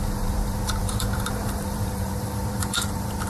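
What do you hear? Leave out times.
Scattered small clicks and scrapes of a metal tool prying and wiggling at the foot contact inside an LED bulb's E27 screw base.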